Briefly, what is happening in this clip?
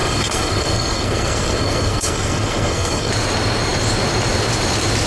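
Insects chirring steadily on one high note in the forest.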